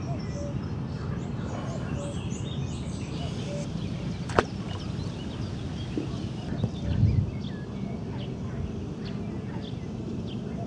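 Small birds chirping in short high calls over a steady low outdoor background, with a single sharp click about four and a half seconds in and a softer low thump a few seconds later.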